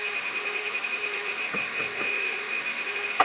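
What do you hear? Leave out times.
Yak-42D cockpit background noise from the cockpit voice recorder during taxi.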